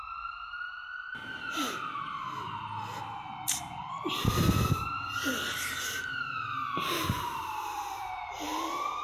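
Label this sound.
siren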